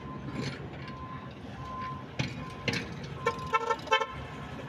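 A vehicle horn beeps in several short toots about three and a half seconds in, over the steady low hum of engines running nearby. A few sharp metal clinks, like hand tools knocking, come before it.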